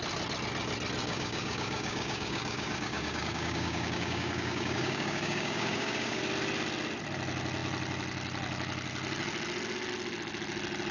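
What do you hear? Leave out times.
Lifted mud truck's engine running loud, revving up and down several times with steadier stretches in between.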